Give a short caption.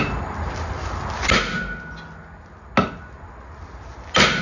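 Hammer blows struck at irregular intervals, about seven sharp hits.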